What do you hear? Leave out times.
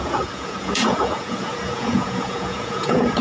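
Plastic pop tube toy being bent and handled, faint crinkly rubbing with a few sharp clicks.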